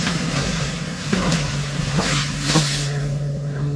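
Room tone: a steady low hum with faint scattered clicks and rustles.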